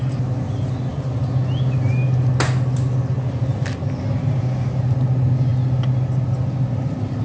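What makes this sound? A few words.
motor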